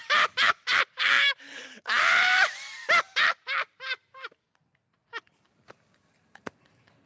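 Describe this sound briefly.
A man laughing hard: quick ha-ha pulses.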